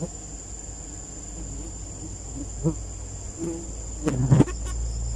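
Steady high-pitched insect sound, with a few short knocks and scrapes from hands and a tool working in a wooden stingless-bee hive box; the loudest cluster comes about four and a half seconds in.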